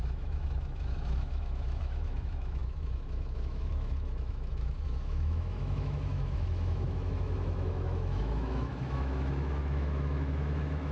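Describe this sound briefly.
1930 Ford Model AA truck's four-cylinder flathead engine running under way in low gear.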